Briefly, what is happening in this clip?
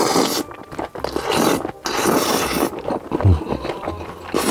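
Close-miked eating: a man slurping saucy noodles in several short, hissy sucking pulls, with chewing between them.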